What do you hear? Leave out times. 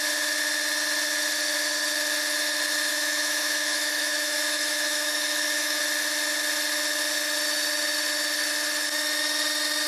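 Metal lathe running, turning aluminium bar stock, with a steady motor and gear whine.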